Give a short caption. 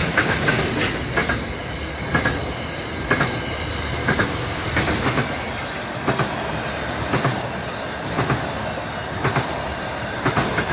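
Pacific National diesel freight train passing close by: locomotives and a long run of wagons rumbling past, the wheels clicking rhythmically over the rail joints.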